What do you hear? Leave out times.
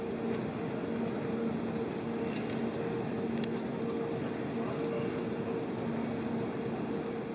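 Airport terminal ambience: a steady wash of ventilation noise and indistinct voices of travellers.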